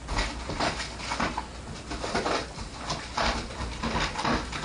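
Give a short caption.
Plastic wrapping of a rolled, compressed innerspring mattress crinkling and crackling as it is cut and pulled open by hand, in irregular rustles and taps.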